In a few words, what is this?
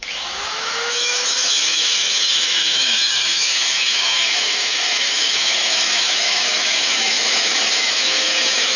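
angle grinder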